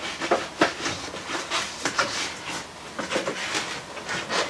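Gloved hands working at a van's windscreen and wiper arms: a string of short, irregular rubbing and knocking sounds.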